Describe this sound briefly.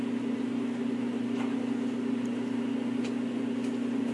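Steady mechanical hum.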